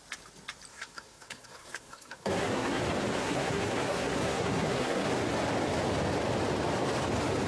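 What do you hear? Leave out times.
Water rushing over a small rocky weir or waterfall.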